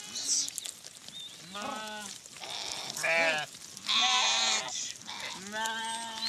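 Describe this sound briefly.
A flock of sheep and goats bleating.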